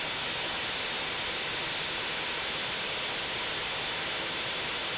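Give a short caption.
Afterburning jet engine running loud and steady at high power.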